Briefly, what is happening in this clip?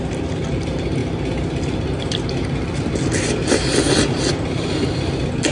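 Metal fork clicking and scraping in a plastic bowl of ice cream and cake, with chewing in between, as short scattered clicks over a steady low background hum.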